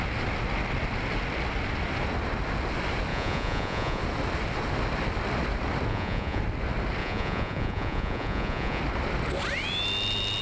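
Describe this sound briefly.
Wind rushing over the onboard camera's microphone on a Bixler 2 RC plane in flight.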